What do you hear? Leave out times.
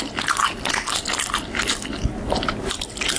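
Chewing gum being chewed close to the microphone: a dense run of irregular wet smacks and clicks of the mouth.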